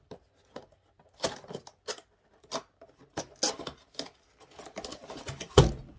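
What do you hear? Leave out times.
A laptop cooling pad's cardboard box being handled and opened: irregular knocks, scrapes and rustles of cardboard.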